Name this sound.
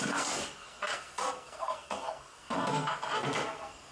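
canister filter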